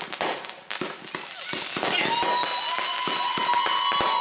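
Fireworks going off in a rapid, irregular string of bangs and crackles, with several long whistles joining in about halfway through.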